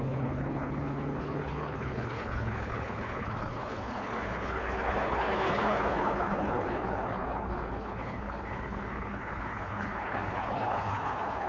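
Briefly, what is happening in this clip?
Covered hopper grain cars of a freight train rolling past.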